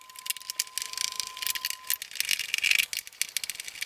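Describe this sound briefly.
Screwdriver backing the stand's mounting screws out of the TV's metal back panel: a dense, irregular run of small metallic clicks and rattles.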